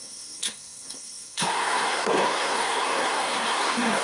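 A couple of sharp clicks, then a handheld propane blowtorch lights about one and a half seconds in and hisses steadily, with one more knock just after it lights.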